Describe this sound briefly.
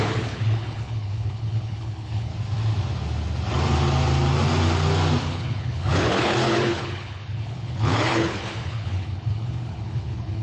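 Monster truck engines revving up and down again and again over a low idling rumble, the revs rising and falling in pitch.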